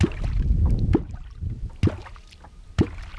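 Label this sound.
kvok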